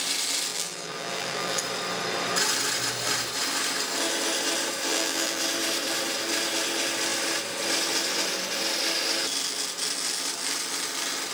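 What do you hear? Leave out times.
Band saw running and cutting along a curved line through a wooden board, a steady whir with the hiss of the blade in the wood.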